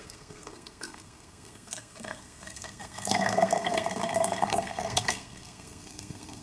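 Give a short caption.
Mimosa poured from a pitcher into a tall glass.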